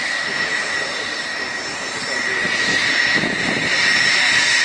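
Jet airliner turbine whine: a steady high-pitched tone over a rushing hiss, growing louder over the last couple of seconds.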